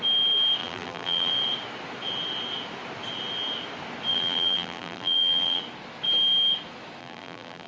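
Metro train door-closing warning: seven short, high, identical beeps, about one a second, over the steady noise of the train, signalling that the doors are about to close.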